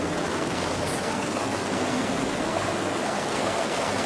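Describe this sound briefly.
Loud, steady rush of freefall wind buffeting the microphone of a skydiver's camera.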